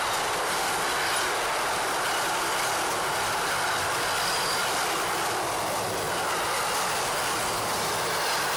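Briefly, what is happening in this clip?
Long freight train of enclosed double-deck car-carrier wagons rolling past close by, with steady loud wheel-on-rail rumble and clickety-clack.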